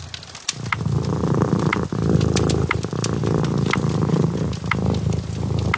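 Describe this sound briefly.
Domestic cat purring steadily.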